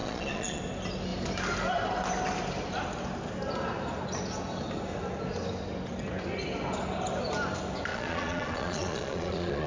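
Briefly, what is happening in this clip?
Badminton play echoing in a large indoor hall: repeated sharp racket hits on the shuttlecock, a few short squeaks of court shoes on the floor, and a background hubbub of players' voices.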